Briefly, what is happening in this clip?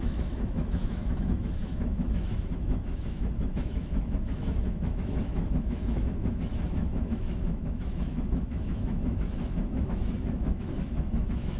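Austerity 0-6-0 saddle tank steam locomotive working along at slow speed.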